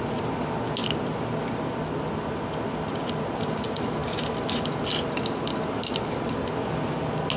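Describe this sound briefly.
Light clicks and ticks of a small screwdriver and plastic parts being handled as the circuit board is fitted and screwed back into a LeapFrog Tag reading pen, four clicks sharper than the rest, over a faint steady hum.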